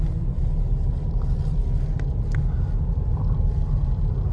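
Steady low rumble of a car driving along a street, heard from inside the cabin: engine and tyre noise.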